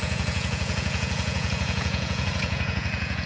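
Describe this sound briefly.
A small engine running steadily at idle, with an even, rapid pulsing beat that does not change.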